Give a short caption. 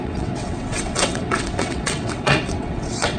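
Tarot cards being shuffled by hand: a run of faint quick card clicks.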